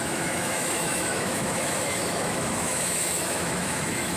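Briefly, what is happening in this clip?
Double-stack intermodal freight train of loaded container well cars rolling past at close range: loud, steady noise of steel wheels on the rails, with a continuous high-pitched wheel squeal over it.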